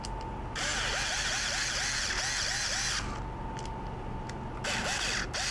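Strain relief of a 30-amp RV power plug being tightened by hand: plastic parts grinding against each other in two rasping stretches of about two seconds each, with quick scratchy strokes a few times a second.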